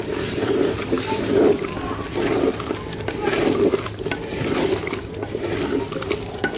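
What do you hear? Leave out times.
Wooden spatula stirring and scraping chicken masala with yogurt in a clay handi pot, the mixture sizzling underneath.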